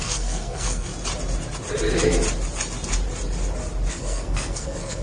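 Flat paintbrush brushing varnish over the paper-and-paint surface of an MDF clock base: soft, repeated brushing strokes, several a second. A brief low pitched sound comes about two seconds in.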